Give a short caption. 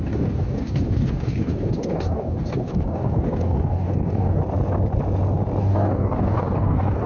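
Golf cart driving along, with its steady running rumble and a low hum, and wind buffeting the phone's microphone.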